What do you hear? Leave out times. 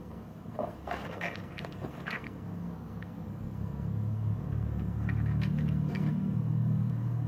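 Cardboard candy-kit box handled and turned in the hands, with fingers rubbing and tapping it.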